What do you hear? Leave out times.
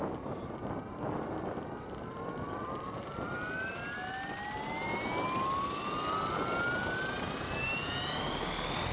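Electric motor and rotor of an Align T-Rex 600 Pro RC helicopter spooling up on the ground.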